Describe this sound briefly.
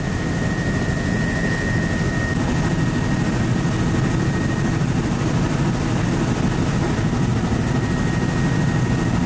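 Helicopter engine and rotor running steadily, a low rumble with a thin high whine above it, heard from on board with the doors off.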